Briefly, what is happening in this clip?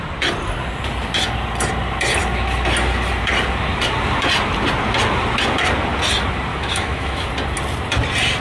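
A motor vehicle passing close by on the road.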